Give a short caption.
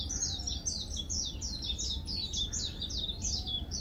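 Wild birds singing: scattered high chirps.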